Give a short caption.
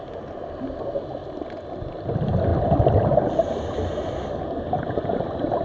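Scuba diver breathing through a regulator underwater: a short hiss on each inhale.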